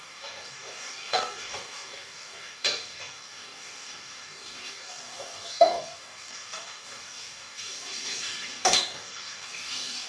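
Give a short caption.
Tap water running into a ceramic sink while the metal fuel tank of a primus stove is scrubbed with a sponge.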